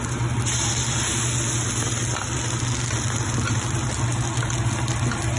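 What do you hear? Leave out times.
Eggs with green onion sizzling in a frying pan over a steady low hum.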